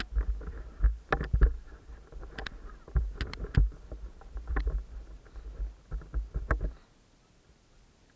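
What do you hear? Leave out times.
Handling noise from a body-worn action camera being carried and adjusted.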